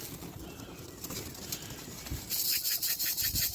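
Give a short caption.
Domestic pigeons flapping their wings close by.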